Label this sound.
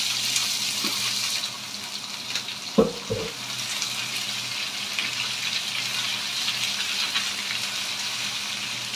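frying food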